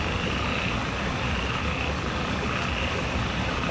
TaoMi Line, 埔里鎮桃米里, Nantou County - Frogs chirping
The sound of water, Frogs chirping
Zoom H2n MS+XY
Puli Township, 桃米巷52-12號, 26 March 2016, ~21:00